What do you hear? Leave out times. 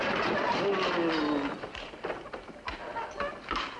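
Horse-drawn covered wagon arriving and pulling up.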